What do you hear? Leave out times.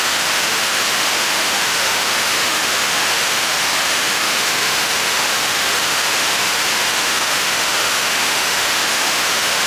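Korean launch vehicle's 7-tonne-class third-stage liquid-fuel rocket engine (kerosene and liquid oxygen) firing on a test stand during a long-duration hot-fire test.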